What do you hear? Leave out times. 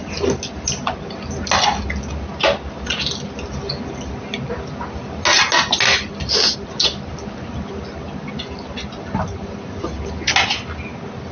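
Eating at a table: scattered clinks and taps of a spoon on ceramic plates.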